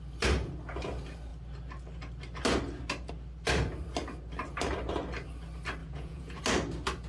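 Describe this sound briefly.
Sharp clicks from a Maytag dryer's control knobs being turned and pressed while a replacement timer is tested: about five distinct clicks at uneven intervals over a faint steady low hum.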